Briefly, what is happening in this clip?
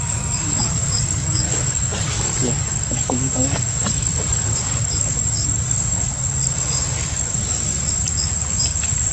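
Insects calling: a steady high-pitched drone with short, high chirps repeating over it, above a low, steady rumble.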